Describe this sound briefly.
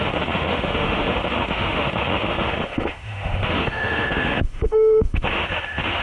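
Continuous mechanical clattering from an office machine, heard over a telephone line.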